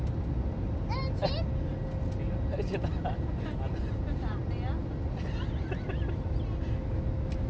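Steady low rumble of an airliner cabin, engine and airflow noise, with a thin steady hum over it.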